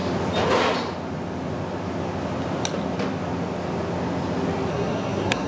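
Steady machine hum of a commercial kitchen, with a few sharp clicks of utensils and a short rush of noise about half a second in.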